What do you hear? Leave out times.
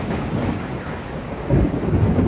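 Heavy rain falling steadily through a thunderstorm.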